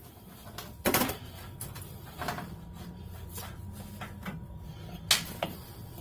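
Loose metal roller drive chain clinking in gloved hands as it is stretched along under the rear sprocket: a handful of irregular metallic clicks and rattles, the loudest a little over half a second in.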